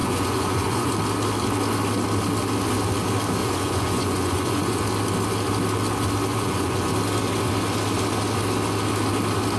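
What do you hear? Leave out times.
A steady low hum with an even hiss over it, holding level with no thunderclap or other sudden sound.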